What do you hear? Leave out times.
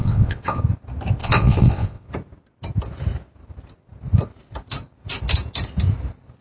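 Small metal clicks and clinks of a steel anti-rattle clip being worked into the groove of a 1995 Honda Civic's front brake caliper bracket.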